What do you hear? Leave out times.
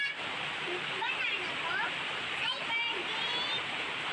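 Heavy rain pouring down in a steady, loud rush.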